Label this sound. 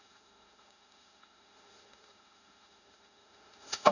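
rock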